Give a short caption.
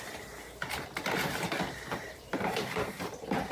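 Rummaging through a box of packaged cosmetics: a run of small clicks, knocks and rustles of packaging being handled.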